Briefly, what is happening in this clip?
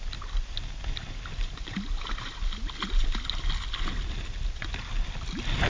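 Wind rumbling steadily on the camera microphone.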